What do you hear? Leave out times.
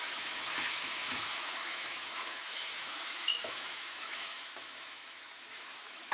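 Lamb, yogurt and green chillies sizzling in hot oil in a metal karahi while being stirred with a wooden spatula, with occasional knocks of the spatula against the pan.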